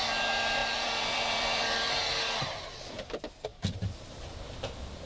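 Electric heat gun blowing steadily on the wiring's heat-shrink crimp connectors, cutting off about two and a half seconds in. It is followed by a few clicks and knocks of handling.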